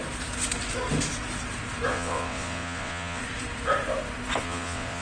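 A dog whimpering in four short, separate calls about a second apart, with one sharp click near the end.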